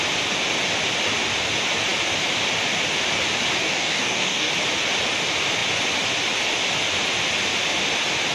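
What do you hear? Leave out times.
Waterfall plunging down a rock face onto boulders: a steady, even rush of falling water with a bright hiss.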